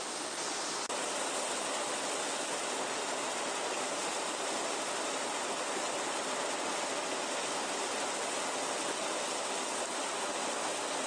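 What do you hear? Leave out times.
Hot spring water from the Yubatake pouring off its wooden chutes into the pool below in a loud, steady rush.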